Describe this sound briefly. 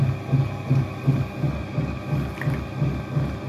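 Potter's wheel running.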